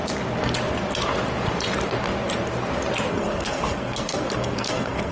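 Close-up chewing of rice and rui fish curry eaten by hand, with a string of short wet mouth clicks and smacks, and fingers mixing rice on a steel plate.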